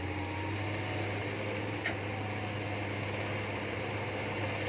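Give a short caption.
Dump truck diesel engines idling steadily.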